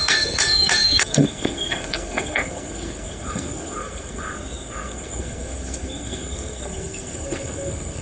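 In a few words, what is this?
hammer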